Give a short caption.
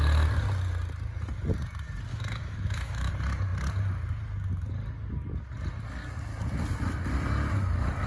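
Yamaha Kodiak ATV's single-cylinder engine running and revving as it turns tight donuts, with tyres scraping and churning through snow and leaf litter.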